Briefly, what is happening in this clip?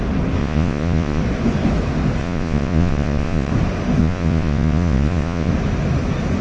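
R46 subway train running along the track: a steady low rumble of wheels and motors.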